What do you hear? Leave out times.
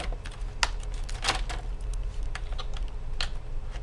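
Plastic laptop screen bezel being pried loose with a screwdriver and fingers: irregular sharp plastic clicks and snaps as its clips pop free one by one.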